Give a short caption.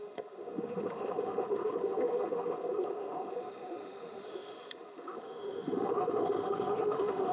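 Scuba diver's breathing underwater.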